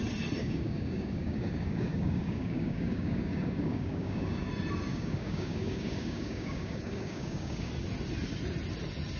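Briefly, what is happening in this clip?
Freight train cars rolling past close by: a steady rumble and clatter of steel wheels on the rails.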